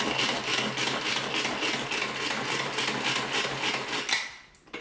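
Pull-cord manual food chopper worked by hand, its cord pulled out and rewinding about three times a second as the blades spin and chop mint and parsley leaves inside; the pulling stops about four seconds in.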